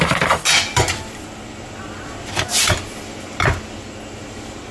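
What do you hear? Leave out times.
Kitchen handling: a metal spatula clicking and knocking against a nonstick frying pan.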